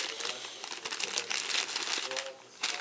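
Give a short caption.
Thin clear plastic bags of board-game pieces crinkling and crackling as they are handled and squeezed. The crackle is irregular.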